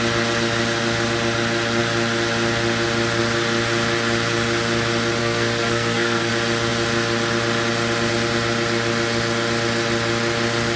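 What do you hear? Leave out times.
Petrol-engined inflator fan running steadily at full speed, blowing cold air into a hot air balloon envelope during cold inflation: an even engine hum with a faint high whine.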